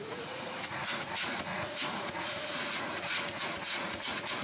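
Goblin GCV303B bagless cylinder vacuum cleaner switched on: its motor whine rises in pitch as it spins up, then runs steadily with a rushing of air. From about a second in, a run of sharp pops and whooshes as the hose end is covered and uncovered to test the suction.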